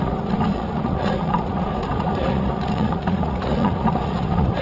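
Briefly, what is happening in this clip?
Mountain bike with knobby tyres rolling along an asphalt road, heard from a camera mounted on the bike: a steady rumble of tyres and wind with the bike's frame and drivetrain rattling and ticking.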